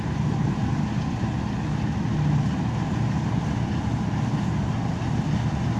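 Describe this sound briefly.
Bizon Z056 combine harvester running while it cuts wheat: a steady machine drone with a low, even hum.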